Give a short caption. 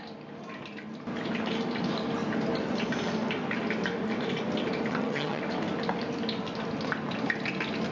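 Breaded kushikatsu skewers deep-frying in a tabletop fryer pot of hot oil.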